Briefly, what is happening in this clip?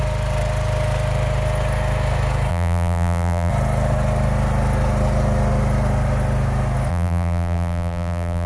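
John Deere garden tractor engine running steadily under load as it pushes snow with its front blade.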